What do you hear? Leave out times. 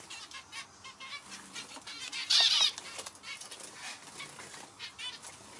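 Male zebra finch singing: a continuous run of rapid short notes.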